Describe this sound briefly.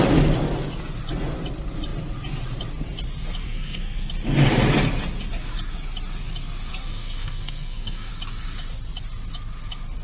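Car cabin road noise on a wet highway: a steady low rumble.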